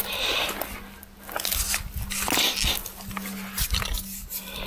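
Handling noise as a metal detecting pinpointer is taken out: gloves and clothing rustling, with scattered crunching clicks of soil, over a faint steady low hum.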